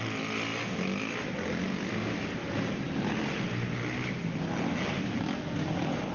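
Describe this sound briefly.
Several racing quad (ATV) engines revving up and down as the quads race, their pitches overlapping and shifting.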